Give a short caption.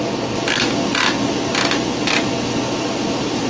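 Old desktop PC running with a steady fan hum, over which about nine short scratchy clicks come at irregular intervals, typical of its hard drive seeking while the operating system installs devices.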